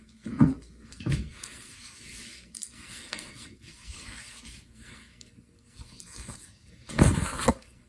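Handling noise from a phone being moved about: two dull bumps about half a second in, faint rubbing, and a louder brushing rub near the end.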